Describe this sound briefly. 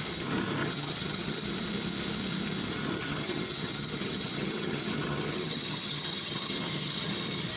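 Lathe running with a buffing wheel in its chuck, a steady motor whine with the rush of a small steel plane part being polished against the wheel.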